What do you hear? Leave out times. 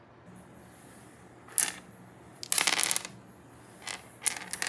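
Two small dice clattering as they are gathered and rolled again and again on a wooden surface.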